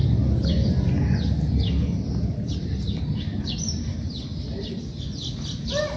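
Small birds chirping over and over in short, quick, downward-sliding chirps, over a steady low outdoor rumble.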